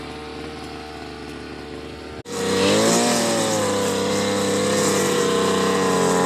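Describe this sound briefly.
Backpack brush cutter's small petrol engine running steadily.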